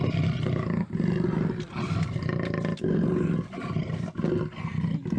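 Loud, deep roar held at a steady low pitch, coming in a series of stretches about a second long with short breaks between them.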